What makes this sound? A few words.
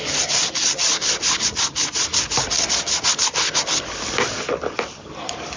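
drawing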